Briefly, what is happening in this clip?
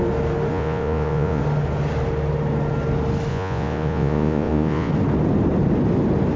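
Sailing yacht's inboard diesel engine running steadily under way, with wind on the microphone and water rushing past the hull.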